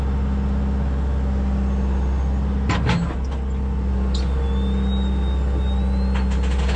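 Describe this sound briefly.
John Deere 120 excavator's diesel engine running steadily, heard from inside the cab.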